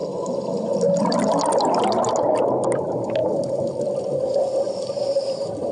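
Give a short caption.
Scuba divers' exhaled air bubbles heard underwater: a steady muffled rushing.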